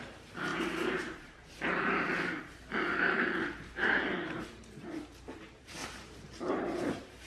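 Small puppy growling in a string of short spells while tugging and shaking a plush toy held in a person's hand, with a brief lull a little past the middle.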